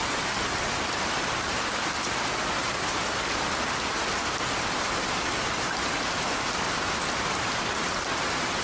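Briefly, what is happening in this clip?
Steady rain falling in an even hiss.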